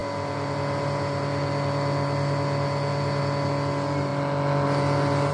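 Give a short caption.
Belt grinder running steadily as a Bowie knife's pakkawood handle is shaped against the belt.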